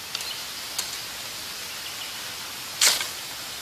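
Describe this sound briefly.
Knife and dry sticks being worked.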